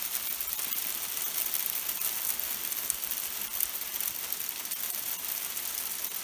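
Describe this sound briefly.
Steady dense patter of rain mixed with small ice pellets falling onto a car's metal hood and the ground around it.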